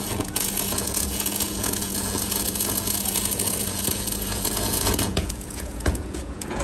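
Electric arc welding: the arc crackling and sizzling over a steady low hum, dying away about five seconds in, followed by a few sharp clicks.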